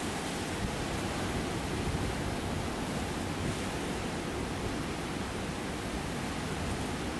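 Hurricane wind and heavy storm surf breaking on the shore: a steady, dense rush of noise, with the wind buffeting the microphone in a low rumble.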